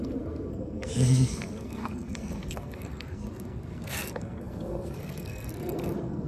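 Baitcasting reel being cranked, with faint clicks and a zipper-like whir over a steady low rumble. A short low voice sound comes about a second in.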